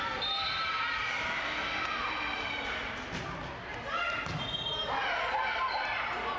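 Volleyball being played in a gym: players and spectators call out and chatter throughout, with two sharp hits of the ball, about three and a half and four and a half seconds in.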